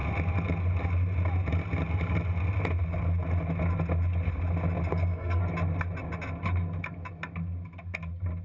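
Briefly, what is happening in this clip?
Dirt-track race car engine heard from inside the cockpit, running steadily at low speed while the car rolls through the pits.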